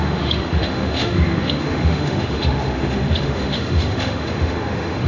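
A brood of baby chicks peeping: short, high peeps, several a second at irregular intervals, over a low steady rumble.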